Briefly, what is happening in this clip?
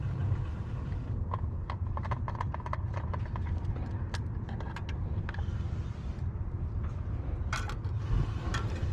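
Metal clinks, clicks and rattles from a stereo amplifier chassis being taken apart by hand, over a steady low rumble.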